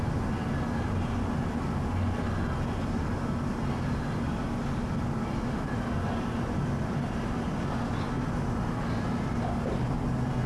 Madison Ave, Bldg V - Sunny afternoon on the back porch
that's not my name